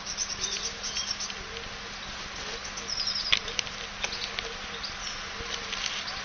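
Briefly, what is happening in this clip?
Guinea pigs chewing lettuce: faint, quick crunching clicks.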